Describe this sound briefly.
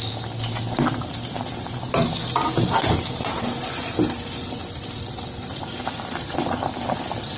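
Shrimp, fish and onion sizzling in a nonstick frying pan, with a metal spatula scraping and knocking against the pan now and then.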